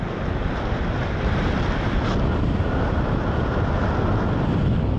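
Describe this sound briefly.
Airflow buffeting the camera's microphone during paraglider flight.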